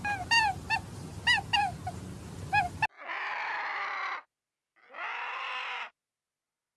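Rapid short chirps, each a quick falling note, over a low steady hum; then, after a sudden cut about two and a half seconds in, a white-headed vulture gives two harsh, rasping calls of about a second each, with a short gap between them.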